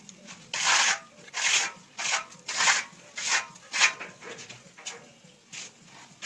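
Masking tape being peeled off a freshly sprayed travertine decorative-plaster wall in short, irregular ripping pulls, about one or two a second, with the rasp of the tape dragging over the rough plaster.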